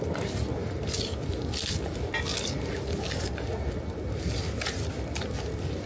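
Knife cutting grill sausages on a small cutting board: a scatter of short, faint cuts and scrapes over a steady low rumble.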